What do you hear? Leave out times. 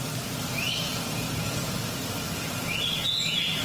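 Recorded forest ambience on a dance soundtrack.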